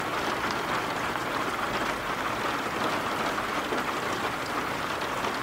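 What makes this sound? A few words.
rain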